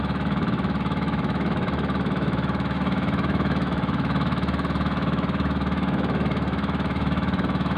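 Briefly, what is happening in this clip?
Motor of a small outrigger fishing boat (bangka) running at a steady speed with the boat under way, a constant, even drone.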